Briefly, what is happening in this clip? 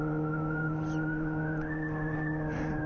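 Yamaha XJ6 inline-four motorcycle engine cruising under steady throttle, heard from the rider's seat.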